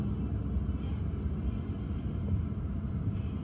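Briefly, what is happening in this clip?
Steady low rumble of a car driving along a road, heard from inside the car: road and engine noise.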